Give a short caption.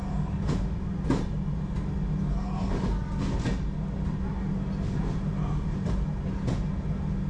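Inside a Tejas Express passenger coach rolling slowly along a station platform: a steady low rumbling hum, with several sharp clacks as the wheels pass over rail joints.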